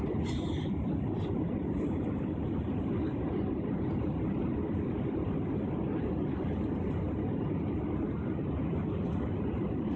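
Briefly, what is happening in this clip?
Steady drone of a jet airliner's engines and rushing air, heard inside the passenger cabin during the climb after takeoff.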